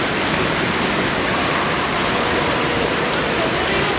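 Steady splashing and water noise from swimmers doing lengths in an indoor swimming pool.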